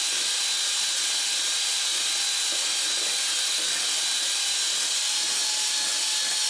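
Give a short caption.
Electric hand mixer running steadily, its beaters whipping heavy cream in a stainless-steel bowl as it thickens toward peaks.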